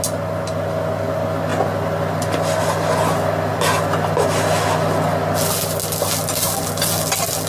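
Strips of aburaage dropped into a hot non-stick frying pan and stir-fried with chopsticks. After a few light clicks at the start and a clack about three and a half seconds in, the tofu starts sizzling about five seconds in, with chopsticks clicking against the pan.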